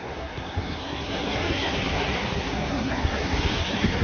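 A steady rush of road traffic on a wet road, with wind on the microphone, growing a little louder after the first second.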